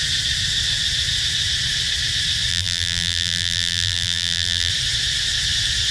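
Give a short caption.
Steady, unbroken chorus of insects, high-pitched and continuous, with a low rumble underneath.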